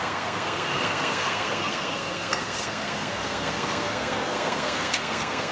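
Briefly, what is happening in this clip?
Busy street ambience: road traffic and passing vehicles with a horn toot, under the chatter of people's voices.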